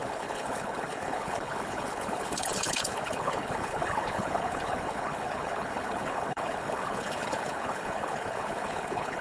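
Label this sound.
outdoor ambience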